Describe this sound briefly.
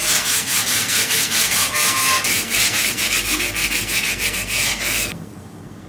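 Hand-sanding a rusty steel knife blade clamped in a vise.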